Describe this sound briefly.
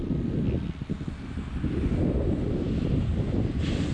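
Stretched Blade Fusion 480 (550-size) electric RC helicopter flying at a distance. Its motor and rotor give a thin whine that drifts in pitch as it moves.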